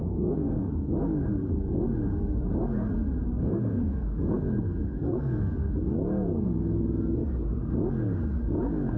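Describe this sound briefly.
Sport bike engine revving up and down over and over in short throttle blips at low road speed.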